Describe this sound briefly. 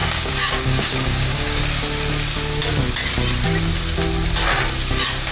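Chopped vegetables sizzling in hot oil in an iron kadhai while a steel ladle stirs them, with frequent short scrapes and knocks of the ladle against the pan.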